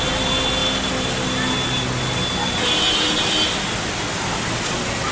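Road traffic moving through a flooded street in heavy rain: vehicle engines running over a steady hiss of water and spray.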